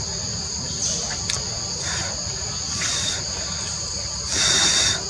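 Forest insects droning in a steady high-pitched chorus, with louder buzzy swells coming in a few times, the loudest about four and a half seconds in.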